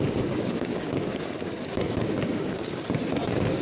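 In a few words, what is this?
fireworks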